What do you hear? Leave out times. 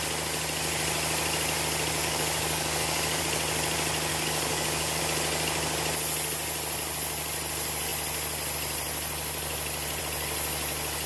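Horizontal band sawmill running steadily, its blade cutting lengthwise through a thick suar log: a steady motor hum under the hiss of the blade in the wood.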